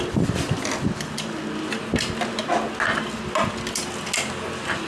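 Hard plastic Play-Doh toy pieces clicking and knocking as they are handled, fitted together and set down on a wooden table. There are about nine separate light clicks over a few seconds.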